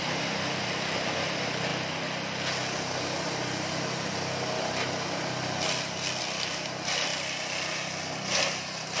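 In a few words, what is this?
grass chopper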